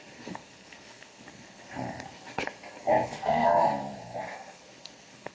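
Dogs growling while play fighting, a Hungarian vizsla and a German shorthaired pointer. A rough growl starts about one and a half seconds in, with a sharp click in the middle of it. A longer, wavering growl of about a second and a half follows.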